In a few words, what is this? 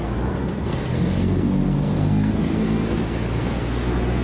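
boat engine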